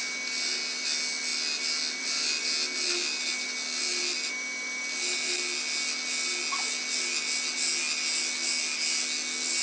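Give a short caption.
Wood lathe running with a steady high motor whine while a turning tool cuts into the spinning wet cypress near the chuck, making a loud hissing of shavings.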